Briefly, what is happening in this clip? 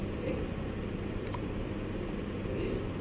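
Steady low mechanical hum and rumble of room noise.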